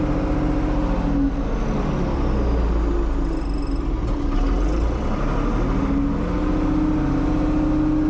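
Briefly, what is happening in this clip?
1975 Ford 550 backhoe's diesel engine running steadily at working revs.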